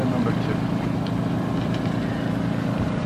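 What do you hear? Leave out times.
A steady low engine hum, with a few light clicks.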